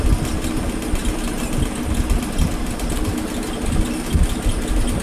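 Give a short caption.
A steady mechanical hum, like a small motor running, with irregular low thumps and faint ticking over it.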